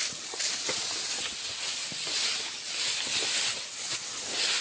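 Tall grass swishing and rustling against legs and body as people push through it on foot, in repeated surges of brushing noise with footsteps, over a steady high hiss.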